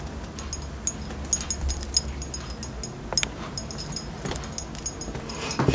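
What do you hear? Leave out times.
Kittens playing with a feather wand toy on a cushion: scattered soft taps, scuffles and rustles as they pounce and bat at it, with a faint high ringing that comes and goes.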